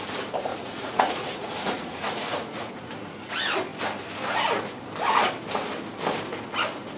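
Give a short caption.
Folded Cocolatte Iconic+ stroller being packed into its nylon backpack bag: irregular fabric rustling and scraping, frame parts knocking, and the bag's zipper being pulled closed.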